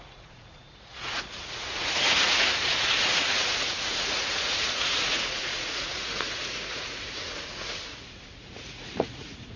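Dry fallen leaves and undergrowth rustling and crunching for several seconds as a deer carcass is dragged through the brush. A single sharp click comes near the end.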